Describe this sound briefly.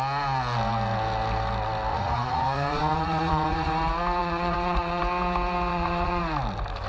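Bonzi RC boat's motor heard from on board the hull, running loud and steady.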